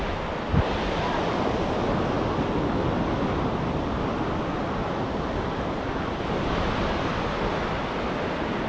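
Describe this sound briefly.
Ocean surf breaking and washing up a sandy beach in a steady rush, with wind buffeting the microphone.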